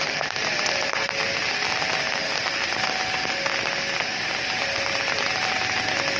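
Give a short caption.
Rain falling steadily, with scattered sharp drips and taps landing close by. A faint two-note tone repeats in the background.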